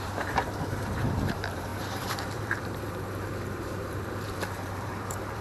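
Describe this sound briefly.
Steady outdoor background noise with a constant low hum, broken by a few faint, short clicks.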